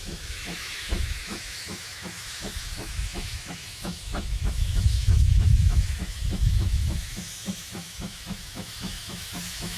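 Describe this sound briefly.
C12-class 2-6-2 tank steam locomotive starting a train: a loud steam hiss from its open cylinder drain cocks over slow exhaust beats and low rumbles.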